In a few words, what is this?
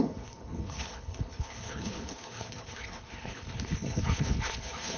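dog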